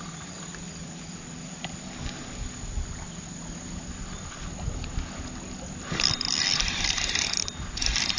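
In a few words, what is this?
kayak fishing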